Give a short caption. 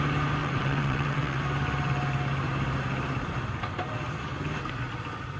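Honda CB750 inline-four engine running under way, heard from on the bike, its pitch rising and falling with the throttle.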